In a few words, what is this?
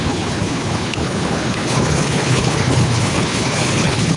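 traffic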